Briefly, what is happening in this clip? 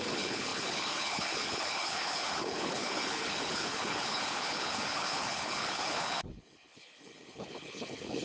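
Lockheed C-130 Hercules's Allison T56 turboprop engines running on the ground: a loud steady noise with a high whine.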